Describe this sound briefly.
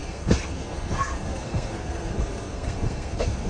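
Passenger train running, heard from on board: a steady rumble with irregular clacks of the wheels over rail joints.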